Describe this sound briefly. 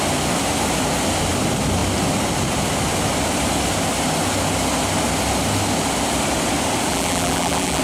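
Big-river whitewater rushing steadily through a wave train of standing waves, with the engine of a cabin jet boat running underneath as the boat surfs the waves.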